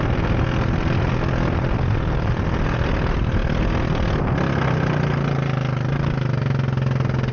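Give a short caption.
Go-kart engine running hard on the track, its pitch rising and falling as the throttle opens and closes through the corners.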